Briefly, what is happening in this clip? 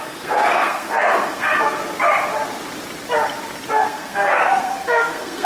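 Beagles baying while running a rabbit's track.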